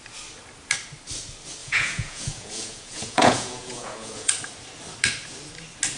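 Handling noise from airsoft rifle parts: five sharp clicks and knocks spread over a few seconds, with faint scuffing between, as the lower receiver and gearbox are picked up and handled.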